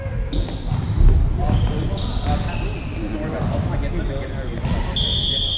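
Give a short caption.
Indoor volleyball rally: the ball knocked and bouncing on the hardwood court, mixed with players calling out, all echoing in a large hall. Several short high squeaks come and go through it.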